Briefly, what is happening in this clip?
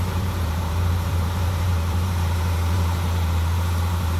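Crawler bulldozer's diesel engine running with a steady low drone as it pushes soil with its blade.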